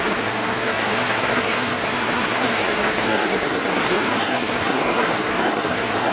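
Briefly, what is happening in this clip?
Steady rushing din of a Metro station platform and train car while passengers get off and board.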